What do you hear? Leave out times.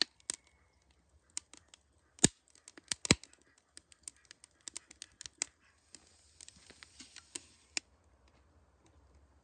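Split wood burning in a metal bucket, crackling and snapping irregularly over a low steady rumble.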